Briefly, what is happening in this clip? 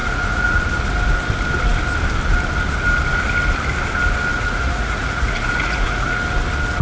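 Steady low rumble of wind and water around a small boat, under a thin steady whine.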